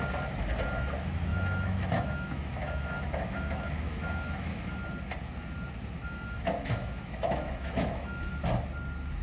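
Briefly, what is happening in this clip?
Heavy diesel engine of a SHANTUI crawler bulldozer running steadily while working rock fill.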